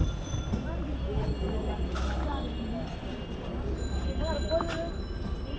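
Busy street-food-stall ambience: faint background chatter over a low steady rumble, with a brief rustle of dry puffed rice being scooped out of a plastic sack about one and a half seconds in.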